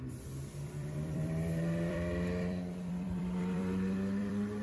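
McLaren supercar's twin-turbo V8 accelerating hard as it pulls away, the engine note climbing steadily in one long pull and getting louder about a second in.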